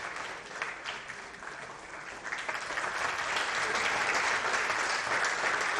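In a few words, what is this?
applause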